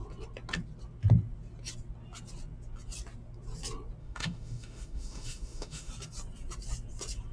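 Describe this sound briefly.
Stack of baseball trading cards being flipped through by hand: irregular flicks and rubs of card stock as each card slides off the front of the stack.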